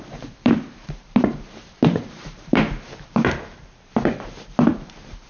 Sound effects > Human sounds and actions
footsteps, walking, hardwood01
footsteps, hardwood, walk, foley, walking